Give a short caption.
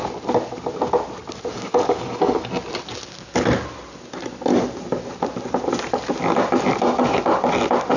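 Small hand screwdriver driving screws into the corners of a plastic electrical box cover, the screws scraping and creaking as they turn, between clicks and knocks as the box and tools are handled.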